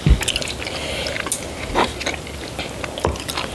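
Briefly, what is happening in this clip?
Close-miked eating: people chewing and slurping instant noodles, with forks clicking against the noodle cups and several sharper knocks.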